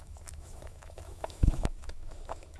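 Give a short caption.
Close-miked chewing and crunching of a 72-layer flaky pastry cube pie with vanilla cream, full of small crisp crackles as the layers break.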